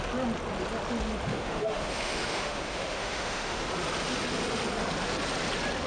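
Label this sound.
swimming splash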